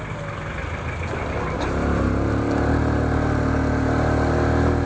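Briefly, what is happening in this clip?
Honda XRM 125 Fi's single-cylinder four-stroke engine pulling the motorcycle uphill under load, heard from on board.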